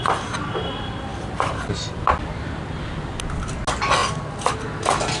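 Kitchen knife cutting tomato and green capsicum on a wooden cutting board: separate sharp knocks of the blade striking the board, three strong ones in the first half, then a quicker cluster of knocks near the end.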